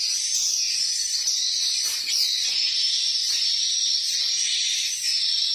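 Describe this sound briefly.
Recorded swiftlet lure calls playing through tweeter speakers inside a swiftlet house's nesting room.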